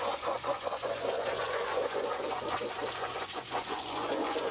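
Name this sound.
garden hose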